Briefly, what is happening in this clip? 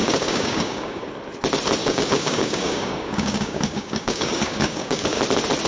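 Aerial fireworks bursting overhead in a rapid string of bangs and crackling.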